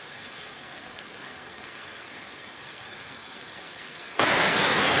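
Floodwater rushing through a flooded street: a steady watery hiss, faint at first, that jumps suddenly much louder about four seconds in.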